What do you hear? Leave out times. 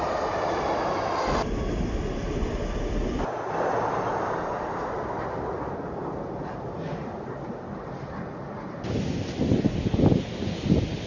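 A metro train at the platform.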